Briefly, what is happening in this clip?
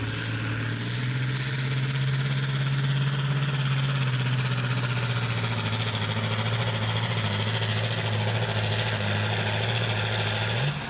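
Pro farm pulling tractor's diesel engine running flat out under full load as it drags the weight sled, a steady heavy engine note with a hiss above it that grows slowly louder through the pull.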